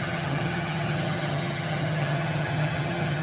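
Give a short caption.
Heavy-equipment engine running steadily at constant speed, a continuous hum of low tones with no change in pitch.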